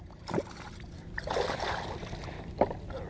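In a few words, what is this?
fish splashing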